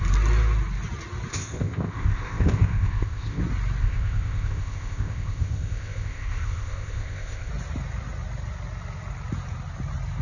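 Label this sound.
bulldozer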